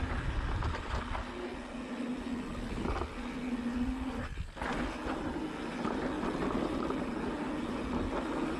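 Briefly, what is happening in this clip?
Specialized Turbo Levo electric mountain bike ridden along a dirt singletrack: a steady motor hum over a continuous low rolling rumble, with scattered small rattles.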